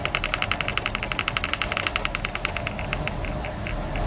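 Magnetic stir bar spinning in a glass beaker on a stir plate, clicking against the glass in a quick, even ticking of about a dozen a second. The ticking thins out and stops about three seconds in as the stirring ends.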